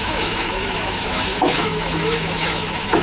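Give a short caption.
Black spatula stirring thick mashed-aubergine masala in a nonstick kadai over a low sizzle, with about three sharp taps of the spatula against the pan.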